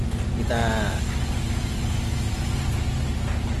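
Steady low hum of a running electric motor in a woodworking shop, unchanging throughout.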